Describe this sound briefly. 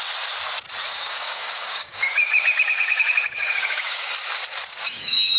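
Harpy eagle calling.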